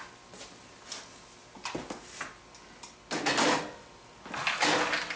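Metal hand tools and hardware clinking and clattering as they are picked up and set down on a cast-iron table saw top and in a plastic parts tub. There are scattered small knocks, with the loudest rattles about three and four and a half seconds in.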